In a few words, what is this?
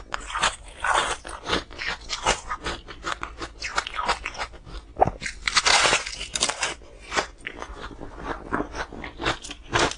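ice eating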